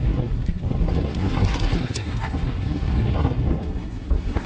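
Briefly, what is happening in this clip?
Wind buffeting a camera microphone on a mountain bike riding fast down a dirt trail, mixed with the tyres rolling over dirt and rock.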